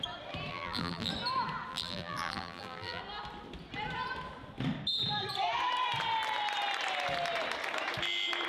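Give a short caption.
A basketball bouncing on a wooden sports-hall court amid players' and spectators' shouts and calls.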